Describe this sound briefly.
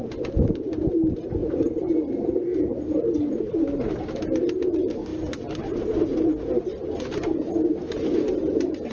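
Shirazi pigeons cooing, many birds overlapping in a continuous low cooing chorus, with scattered small clicks among them.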